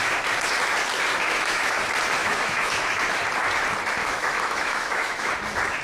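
Applause from a small seated audience at the end of a jazz tune. The clapping is dense and steady and eases off slightly near the end.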